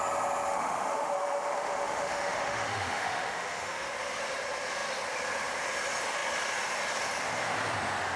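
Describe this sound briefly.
InterCity 125 High Speed Train with MTU-engined Class 43 power cars passing through at speed.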